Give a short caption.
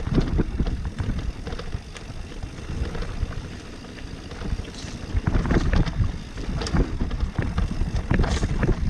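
E-mountain bike riding fast down a dirt forest trail: wind buffeting the camera microphone, tyres rumbling on the dirt and the bike rattling and knocking over bumps.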